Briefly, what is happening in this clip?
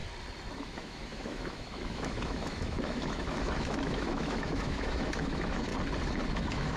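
Electric mountain bike being ridden down a dirt trail: continuous tyre and rushing noise with the bike clattering and knocking over bumps, the level rising and falling with the terrain.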